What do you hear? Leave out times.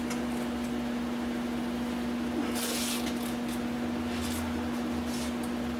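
Masking tape pulled off the roll in a few short tearing bursts as it is laid along a truck cap's rubber window seal, over a steady machine hum.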